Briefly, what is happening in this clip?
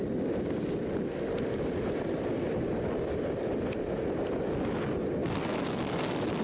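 Steady wind noise on the microphone of a 2007 Triumph Sprint ST 1050 motorcycle at road speed, over its engine and tyres on a wet road.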